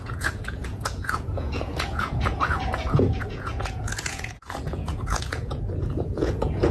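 Close-miked chewing and biting of food, with many quick, wet mouth clicks and smacks and some crunching.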